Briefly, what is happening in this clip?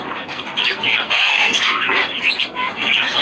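Many caged parrots and finches calling at once: a continuous mix of squawks and chirps, with sharper, louder calls standing out now and then.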